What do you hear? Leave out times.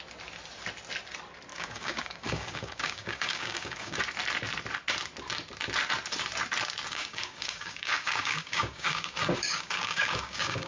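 Thick plastic freezer bags, filled with vegetables and brine, crinkling and rustling as they are pushed down into a glass jar.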